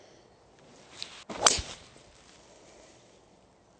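Golf club swishing on the downswing, then a single sharp, crisp strike as a fairway wood hits the ball about one and a half seconds in, with a short ringing tail.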